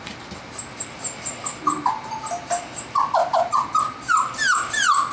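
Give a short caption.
Four-week-old puppy whining.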